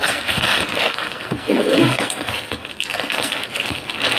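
Plastic courier mailer bag crinkling and rustling as hands grip and scrunch it, with several sharp crackles.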